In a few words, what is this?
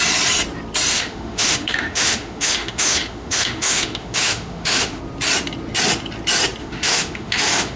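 spray paint can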